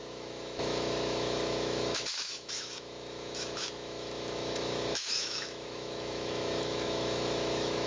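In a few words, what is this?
power ratchet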